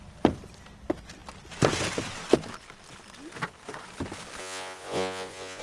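Mangoes being packed by hand into cardboard boxes: a string of separate knocks and thunks, about seven in all, with handling noise between them.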